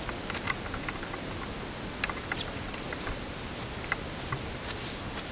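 Steady outdoor background hiss with light, irregular clicks and ticks scattered through it.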